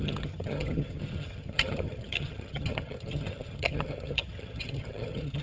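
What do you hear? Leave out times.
Cross-country skis sliding over a thin, freshly broken snow track, with a steady run of short clicks and crunches from the pole plants and strides.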